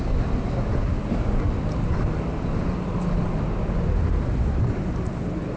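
Wind buffeting the microphone of a body-worn camera while walking outdoors, a dense uneven low rumble over street noise, easing slightly near the end.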